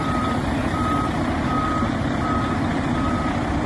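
A tractor-trailer's reverse alarm beeping while the rig backs up: a single steady tone repeating evenly about once every three-quarters of a second, over a constant low rumble.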